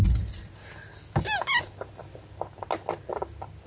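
Soft low thump at the start and a brief squeak about one and a half seconds in. Then a pet rabbit crunches chopped fresh vegetables, giving quick, crisp chewing clicks several times a second.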